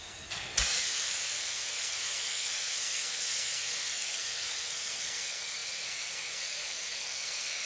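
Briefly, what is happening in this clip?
NSWGR 59 class steam locomotive 5917 blowing off steam.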